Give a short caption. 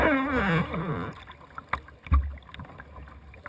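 Kayak paddle strokes in pool water: a double-bladed paddle dipping and splashing on alternate sides in an irregular rhythm, with water dripping off the blades.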